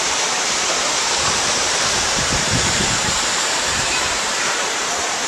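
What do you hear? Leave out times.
Steady outdoor hiss of wind.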